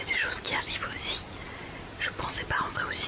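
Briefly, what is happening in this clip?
A woman whispering in French, in short phrases with brief pauses between them.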